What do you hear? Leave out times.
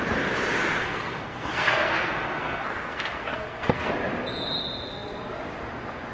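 Ice hockey practice in an arena: skates scraping on the ice, scattered stick and puck knocks and players' voices, over a steady low hum.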